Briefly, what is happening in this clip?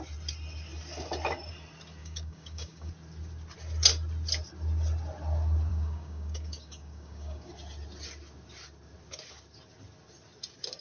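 Hand tools and electrical cable being handled: scattered clicks, taps and scrapes.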